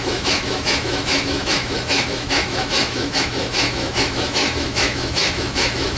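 A person breathing in breath of fire: quick, forceful nasal exhales at an even pace of about four a second.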